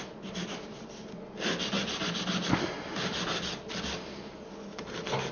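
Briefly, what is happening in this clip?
Hand nail file rasping across the side of an artificial nail in quick back-and-forth sawing strokes. The strokes come in short bursts separated by brief pauses.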